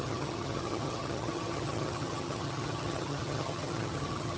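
A steady low mechanical hum under an even hiss of background noise, with no distinct event.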